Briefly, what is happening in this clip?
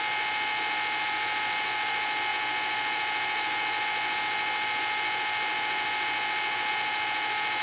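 Old home-movie film projector running: a steady mechanical whir and rattle with a constant high tone that holds without change.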